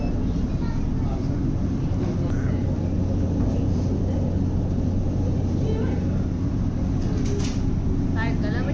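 Steady low rumble with a constant hum from the dining room's background noise. A brief voice comes in near the end.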